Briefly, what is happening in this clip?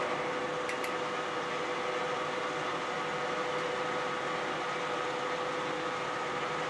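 Manual metal lathe running with a steady whine while turning a white Ertalon (nylon) bushing.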